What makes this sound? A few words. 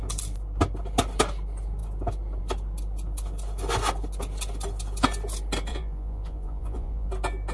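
frying pan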